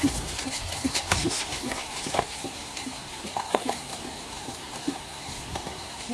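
Hoofbeats of a chestnut horse trotting on a loose arena surface, an even two-beat rhythm of soft thuds. They grow fainter toward the end as the horse moves away.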